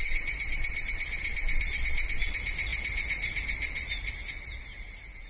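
Crickets chirping: a steady, high, fast-pulsing trill that fades out over the last couple of seconds.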